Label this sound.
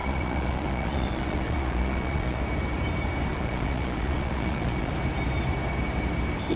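background rumble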